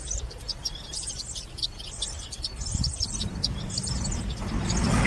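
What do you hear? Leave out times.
Outdoor chirping.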